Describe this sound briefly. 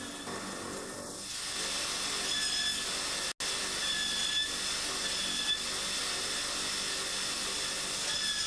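Glazing wheel running as a steel sheep-shear blade is held against it.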